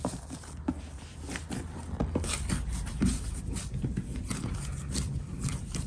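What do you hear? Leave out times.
Hands kneading soft pizza dough: dense, irregular sticky pressing and slapping sounds over a low hum.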